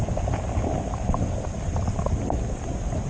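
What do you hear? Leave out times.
Underwater ambience picked up by a submerged camera on a sandy lake bed.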